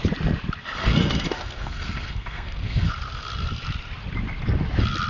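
Wind buffeting the microphone and sea water slapping the kayak's hull, in uneven gusts. About two and a half seconds in and again near the end comes a short whirring, as the fishing reel is cranked to bring in a hooked fish.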